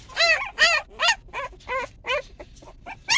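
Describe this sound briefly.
A litter of young pit bull puppies whimpering and yipping.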